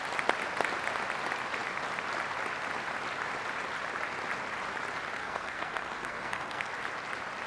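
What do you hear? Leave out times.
Theatre audience applauding, starting suddenly and continuing steadily.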